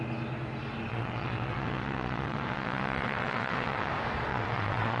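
Street traffic passing: a vehicle engine's steady low hum with tyre and road noise, growing gradually louder.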